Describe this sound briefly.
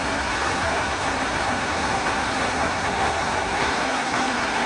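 CNC milling machine spindle running as a small cutter mills a slot in a brass plate: a steady machining noise with a high whine.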